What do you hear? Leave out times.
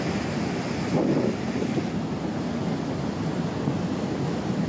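Steady rushing of water churned up along the hull and in the wake of a patrol gunboat running at speed, mixed with wind and the low drone of its engines.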